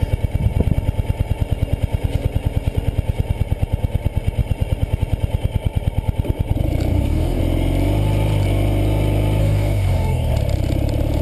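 Ural Patrol sidecar motorcycle's air-cooled flat-twin engine idling with a rapid, even beat, then about seven seconds in it pulls away and runs steadily under load, its pitch wavering.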